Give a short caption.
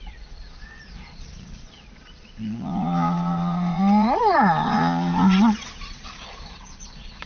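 Spotted hyenas calling.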